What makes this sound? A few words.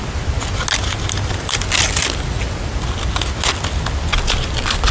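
bark tinder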